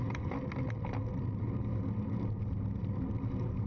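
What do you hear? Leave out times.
Steady wind buffeting and road rumble picked up by a GoPro on a bicycle's handlebar mount while riding.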